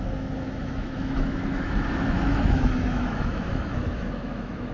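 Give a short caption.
A small town bus drives close past, its engine humming with a steady tone over tyre and road rumble.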